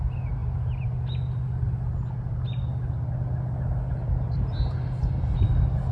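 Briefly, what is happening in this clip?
Steady low rumble of wind on the microphone. Over it.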